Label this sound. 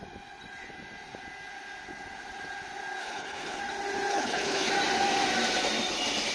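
freight train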